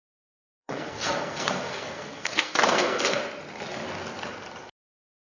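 Skateboard rolling on pavement with several sharp clacks of the board hitting the ground, as in a trick's pop and landing, loudest about two and a half seconds in. The sound starts abruptly about half a second in and cuts off suddenly near the end.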